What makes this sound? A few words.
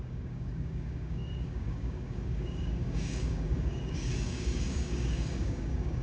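freight train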